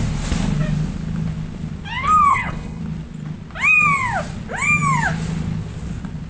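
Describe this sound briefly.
Newborn kittens mewing.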